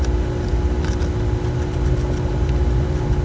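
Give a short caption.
A hamster nibbling a lettuce leaf.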